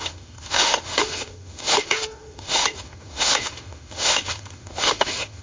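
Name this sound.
knife cutting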